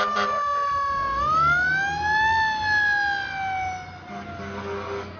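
Fire truck's Federal Q2B mechanical siren wailing: the tone sags, winds back up about a second in, then slowly coasts down as the truck pulls away and fades. Pulsing air-horn blasts come in near the end, over the rumble of the truck's engine.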